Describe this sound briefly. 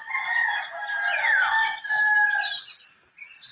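Small birds chirping in the trees.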